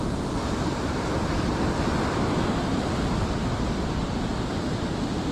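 Rough surf breaking and washing up the beach: a steady rush of waves that swells a little midway, with wind on the microphone.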